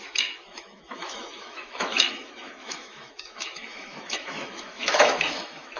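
Plastic baby push walker rolling and clattering over a hardwood floor, with irregular knocks as it is pushed and bumped along; the loudest clatter comes near the end.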